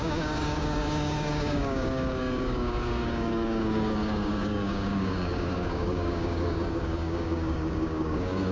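Dirt bike engine running as it is ridden. Its note drops about one and a half seconds in, keeps falling slowly for a few seconds, then holds lower and steady.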